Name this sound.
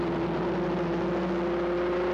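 race truck engine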